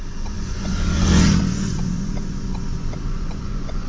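Steady engine and road noise inside a moving pickup's cab, with another vehicle passing close by: a rush of sound that swells to a peak about one and a half seconds in and fades soon after.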